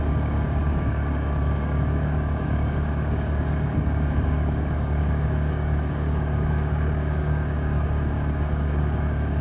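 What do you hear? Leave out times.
Yamaha Grizzly 450 ATV's single-cylinder four-stroke engine running steadily while riding.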